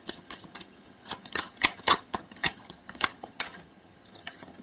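A deck of oracle cards being shuffled by hand: a quick, irregular run of card flicks and snaps that thins out about three and a half seconds in.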